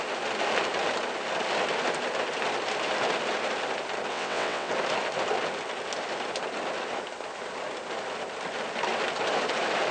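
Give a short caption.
Rain falling on the roof and windshield of a '74 Valiant, heard from inside the cabin: a steady patter that grows heavier and lighter by turns.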